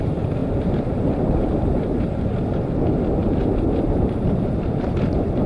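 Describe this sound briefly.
Wind buffeting the microphone of a handlebar-mounted camera on a moving bicycle.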